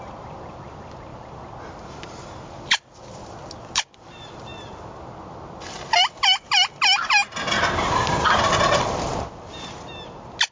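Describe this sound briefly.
Wild turkey calling.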